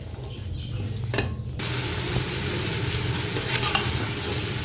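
Shredded cabbage and potatoes sizzling as they fry in oil in a metal pressure cooker, stirred with a spatula that scrapes against the pot. The steady frying sizzle sets in suddenly about two seconds in.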